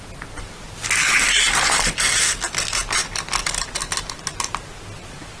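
Tape measure being pulled out and laid across a plastic-covered diamond painting canvas: a scraping rustle about a second in, then a run of small clicks and ticks as it is handled into place.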